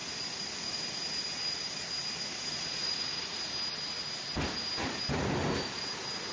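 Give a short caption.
Jet dragster's turbojet engine running at high power, a loud, dense rushing noise.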